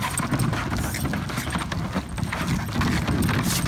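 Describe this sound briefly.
A miniature schnauzer and a small curly-coated dog play-fighting on a mesh pool cover: claws clicking and scrabbling.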